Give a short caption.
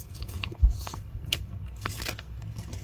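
Baseball trading cards being handled and laid down on a table: light scattered clicks and rustles.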